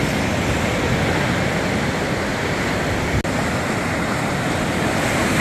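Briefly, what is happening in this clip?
Lake Superior waves washing onto the sand beach in a steady rush, with some wind on the microphone.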